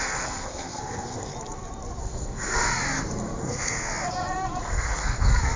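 Domestic ducks giving several short, harsh quacks, the loudest about two and a half seconds in, with a low rumble near the end.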